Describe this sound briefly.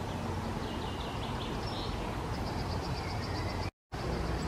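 Wild songbirds singing and calling in short high phrases and chirps over a steady low background rumble.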